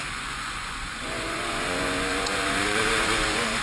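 KTM EXC 300 two-stroke single-cylinder enduro engine under way on a dirt trail, heard from a helmet camera: it eases off for about a second, then picks up and runs on a steady, slightly wavering throttle, with wind rushing over the microphone.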